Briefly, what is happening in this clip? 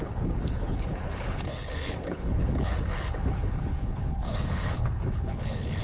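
Big-game fishing reel being cranked hard against a hooked swordfish, its gears whirring in a run of short spurts over a steady low rumble.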